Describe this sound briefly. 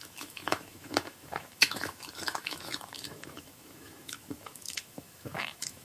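Close-miked eating of chicken feet in curry sauce: irregular small crunches, clicks and crackles of biting and chewing the skin and cartilage off the bones, coming off and on throughout.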